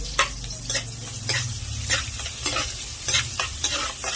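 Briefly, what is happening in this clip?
Garlic and onion sizzling in hot oil in a metal wok while a metal ladle stirs, scraping and clinking against the pan.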